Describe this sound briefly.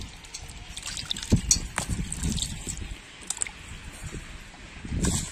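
Water sloshing and dripping as pieces of fish are washed by hand in a pot of water.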